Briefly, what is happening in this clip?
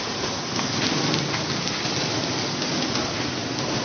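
Skewered meat sizzling over a charcoal grill, a steady hiss.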